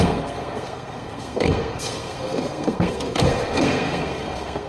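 Car doors being opened and shut: a handful of separate thumps and clunks, the loudest right at the start and about three and a half seconds in.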